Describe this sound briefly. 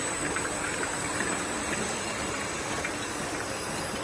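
Bouillon cube production line machinery running: steady mechanical noise with a constant hum from conveyors and the powder-feeding press.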